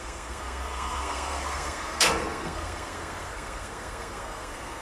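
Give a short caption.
Steady low rumble of a heritage steam train running along the track.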